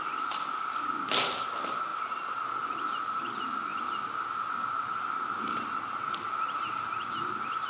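Water dripping inside a brick railway tunnel: a few scattered drips, the sharpest about a second in, over a steady high-pitched drone, with faint chirps now and then.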